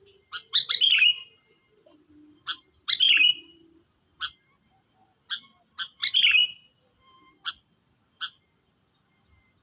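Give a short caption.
Sooty-headed bulbul lure calls.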